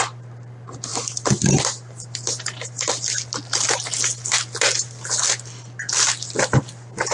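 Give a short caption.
A cardboard trading-card box being opened and its card packs torn open, in irregular bursts of crinkling and rustling of wrappers and cards with a few sharper tearing strokes, over a low steady hum.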